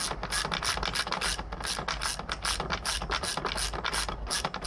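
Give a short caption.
Hand ratchet wrench clicking as bolts holding a motorcycle's rear grab rail are wound out.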